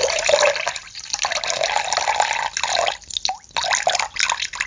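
Water trickling and dripping unevenly, with many small splashes and clicks; it fades briefly about a second in and again past the middle.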